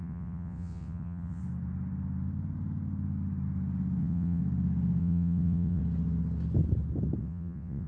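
Pickup truck driving past, a low engine drone that swells to its loudest about five and a half seconds in and then fades. Around six and a half seconds in, several brief rough gusts of wind hit the microphone.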